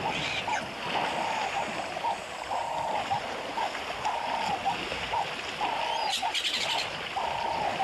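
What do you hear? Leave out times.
Elephants splashing and sloshing in a waterhole, with a few short, sharper splashes.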